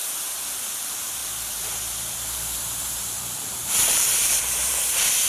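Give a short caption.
Live-steam model Ivatt 2-6-2 tank locomotive with its cylinder drain cocks open, blowing steam forwards strongly.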